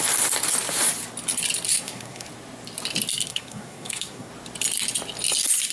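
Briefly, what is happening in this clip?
Hands rummaging in a backpack's organizer pouch full of pens and small items: fabric rustling with small hard objects clicking and clinking in irregular bursts.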